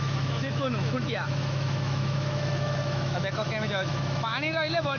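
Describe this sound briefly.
John Deere tractor's diesel engine running steadily as it pulls a puddling implement through a flooded paddy field, a constant low drone, with a man's voice talking over it on and off.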